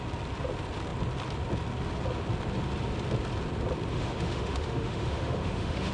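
Rain hitting the windshield and roof of a car driving on a wet highway, heard from inside the car, over steady tyre and road rumble. A faint steady high tone runs underneath.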